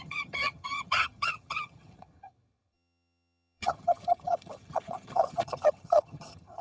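Rabbit calls: a fast series of short pitched calls, about four a second, some sliding downward in pitch. They break off for about a second and a half, then come back as a quicker run of lower, rougher calls.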